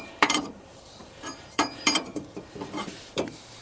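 Metal clinks and knocks from hands and tools working on a rotary cutter's PTO driveshaft: about five sharp ones, spread irregularly, with quieter handling noise between them.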